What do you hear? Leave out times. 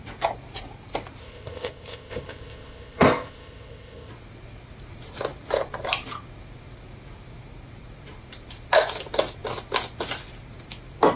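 Scattered small clicks and taps of glass ink dropper bottles and their caps being handled and set down on a table.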